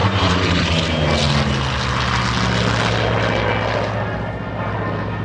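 Vought F4U Corsair's Pratt & Whitney R-2800 radial engine and propeller on a low, fast pass. The engine note drops in pitch as it goes by, then fades as the aircraft climbs away.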